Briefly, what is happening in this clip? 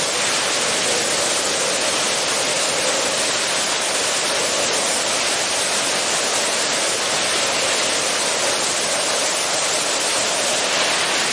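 Robinson R44 helicopter in flight, heard from a camera outside the cabin: a loud, steady rush of wind and rotor noise that holds even throughout.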